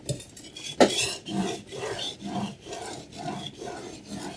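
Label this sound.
knife sharpening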